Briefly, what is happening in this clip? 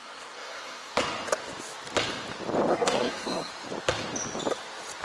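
Basketball bouncing on a hardwood gym floor.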